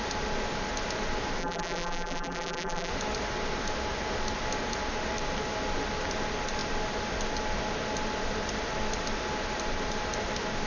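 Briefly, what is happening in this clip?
Computer mouse clicking during 3D modeling work.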